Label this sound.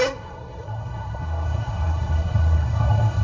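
train horn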